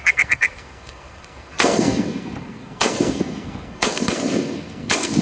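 A duck call blown in a quick run of about eight short quacks, then four shotgun shots roughly a second apart, each with a long fading echo, fired at ducks coming in to the call.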